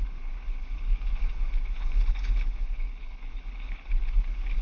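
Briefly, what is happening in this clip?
Wind buffeting a GoPro action camera's microphone as a downhill mountain bike runs down a dirt and gravel trail, with the bike's chain and frame rattling and tyre noise over the rough ground.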